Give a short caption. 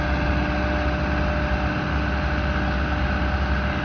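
JCB 85Z-2 midi excavator's diesel engine running steadily while its hydraulics work the boom, arm and bucket, with steady whining tones that shift as the controls are moved. A few sharp knocks now and then.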